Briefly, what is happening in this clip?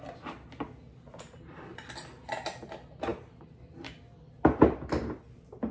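Dishes and cutlery clattering: scattered clinks and knocks.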